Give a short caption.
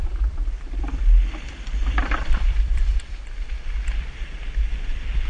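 Wind rumbling over a helmet-mounted camera on a downhill mountain bike, with the rattle of the bike and its tyres on a dirt trail.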